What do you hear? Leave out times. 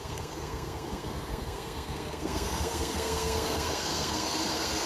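Heavy diesel earthmoving machinery running steadily: the engines of the bulldozer and excavator at a recovery site.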